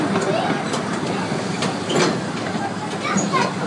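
Park ride train rolling slowly into its covered station: a steady running rumble with indistinct voices of people on the platform, and a single knock about two seconds in.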